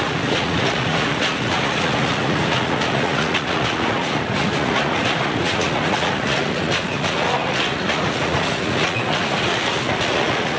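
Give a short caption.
Freight train of tank wagons rolling past, a steady loud rumble with the wheels clattering in quick succession over the rail joints.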